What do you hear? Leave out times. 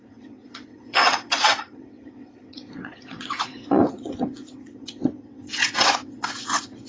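Scattered knocks, clicks and rustles of kitchen things being handled on a worktop.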